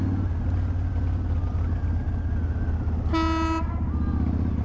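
Kawasaki Vulcan 1500 V-twin engine running steadily while riding, with a vehicle horn giving one short toot of about half a second a little after three seconds in.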